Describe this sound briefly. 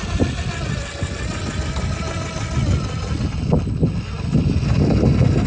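Scale RC rock crawler working over rock.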